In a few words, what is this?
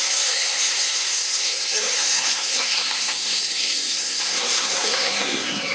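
power tool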